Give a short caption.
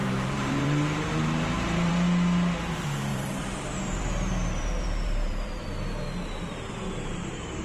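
2006 Dodge 5.9L Cummins turbo diesel with a Taterbuilt 67/67 turbo, making full-power dyno pulls at about 570 hp. A pull winds down with the turbo whistle falling.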